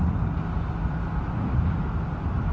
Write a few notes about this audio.
The machine that builds the massive coal mountains for storage before it is loaded on to trains. It produces some powerful low frequencies. Half way through the recording alarms sound for the start of the nearby conveyer belts.